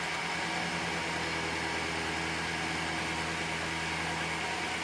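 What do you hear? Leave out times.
Vertical milling machine running steadily.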